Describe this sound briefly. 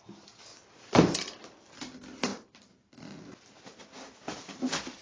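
Clear plastic packaging bag crinkling and rustling as a backpack is unwrapped from it, in irregular bursts of handling noise.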